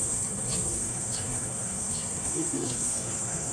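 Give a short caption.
Summer insect chorus, a steady high-pitched drone that does not let up, over a faint low hum.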